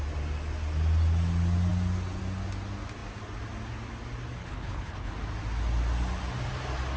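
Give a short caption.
A Casablanca Spirit of Saturn ceiling fan running with four blades, giving a steady rushing hiss of moving air.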